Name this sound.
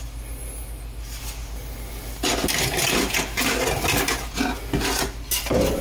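plastic sprues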